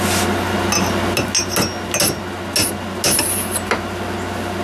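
A quick series of sharp metal clinks and knocks from tools being handled at a metal lathe, between about one and four seconds in, over a steady low hum.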